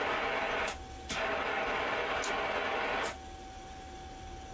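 Amateur radio receiver hiss from a two-metre AM set's speaker. It breaks off briefly about half a second in, comes back, and cuts off with a click about three seconds in, leaving a faint steady whistle.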